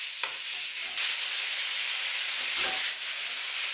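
Sliced beef sizzling in hot oil in a nonstick wok while a wooden spoon stirs it and scrapes the pan. The sizzle is a steady hiss that grows louder about a second in, with a few short scrapes or knocks of the spoon.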